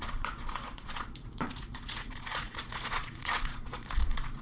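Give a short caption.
Hockey card packs crinkling and being torn open while cards and boxes are handled, making irregular rustles and small clicks and taps.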